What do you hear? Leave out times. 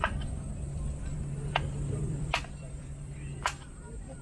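Small hatchet splitting a thin stick of firewood into kindling on a wooden chopping round.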